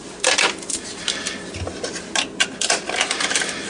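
Irregular light clicks and rustles of a charging cable being untangled and pulled out of a cardboard box.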